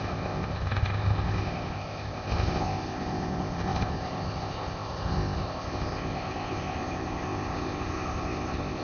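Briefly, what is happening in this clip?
Mahindra and Swaraj diesel tractor engines running together under load while pulling a stuck, loaded sugarcane trailer. The engine note rises and settles several times.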